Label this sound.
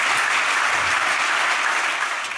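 applause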